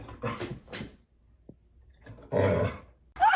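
A dog growling in short bouts at its own reflection in a mirror, the last and loudest bout about two and a half seconds in.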